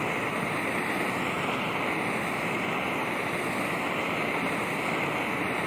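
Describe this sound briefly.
Hand-held propane torch burning with a steady hiss while its flame heats the copper centre of a computer heatsink.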